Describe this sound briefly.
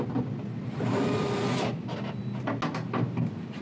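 DeWalt cordless screwdriver whirring in two short runs, the first rising in pitch as it spins up, tightening the bolts that fix a table saw's tabletop to its casing. Sharp clicks and knocks of the driver and bolts being handled come between the runs.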